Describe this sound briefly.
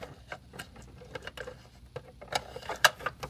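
Irregular light clicks and taps of a plastic fashion doll and toy kitchen pieces being handled.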